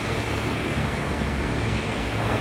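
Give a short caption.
Concept2 air rowing machine's flywheel fan whooshing steadily as it is rowed hard.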